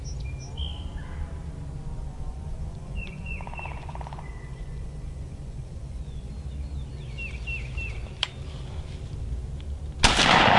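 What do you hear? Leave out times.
Short, high bird calls.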